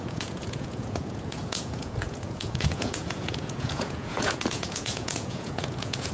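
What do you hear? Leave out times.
A paper bag crinkling and rustling as it is handled, over the irregular crackle and snap of a wood campfire.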